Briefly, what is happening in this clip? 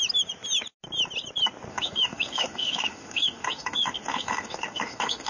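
A small flock of White Leghorn hens clucking and calling.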